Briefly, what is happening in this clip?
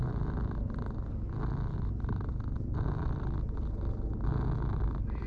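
Pale ginger tabby cat purring loudly and contentedly while having its chin scratched.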